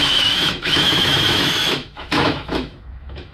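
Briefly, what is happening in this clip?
Makita cordless drill boring holes through aluminium bar. It runs in several long, steady stretches of high whine, with short bursts of the trigger in between.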